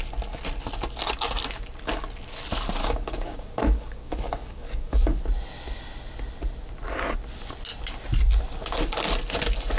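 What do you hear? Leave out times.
Foil wrappers of 2007 Upper Deck Ultimate Collection baseball card packs crinkling and tearing as they are opened by hand, in irregular rustling bursts with a few sharp knocks.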